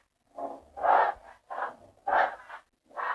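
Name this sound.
breathing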